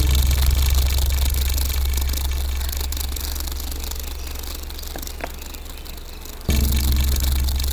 Sierakow Landscape Park, building at the lake beach - metal bar
There is an desolated building at the beach in the landscape park in Sierakow. At the side of it there used to be a big double wing door. The frame is still there, all rusted, bent and loose. When kicked it makes a bell/gong like sound as well as long, vibrant sound - almost like a cricket. (roland r-07)
1 May 2019, 12:45